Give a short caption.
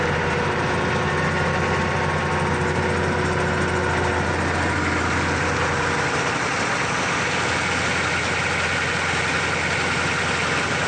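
The 6.2-litre diesel V8 of a 1986 Chevrolet K30 CUCV contact truck, running steadily at idle.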